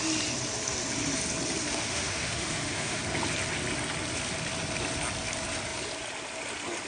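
Steady rushing and splashing of water from a pool's wall waterfall, with a faint steady hum underneath; it eases slightly near the end.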